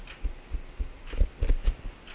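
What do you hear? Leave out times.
A handful of scattered key taps on a computer keyboard, short clicks with a dull knock beneath.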